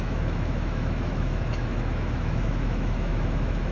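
Steady low rumble of a moving vehicle heard from inside it: road and engine noise.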